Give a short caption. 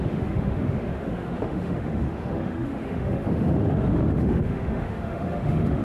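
Indistinct voices over outdoor ambience.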